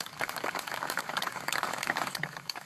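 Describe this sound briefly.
Light applause from a small crowd.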